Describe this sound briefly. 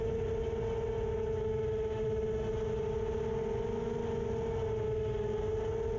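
FPV racing quadcopter's brushless motors (Racestar 2205 2300 kV) and propellers whining steadily, heard from the drone's own camera with a rush of air underneath.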